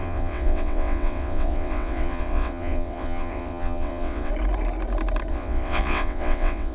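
Mountain bike rolling along a paved road: wind buffets the handlebar camera's microphone in a steady low rumble over tyre noise, with small rattles and clicks from the bike over bumps, a cluster of them about five and a half seconds in.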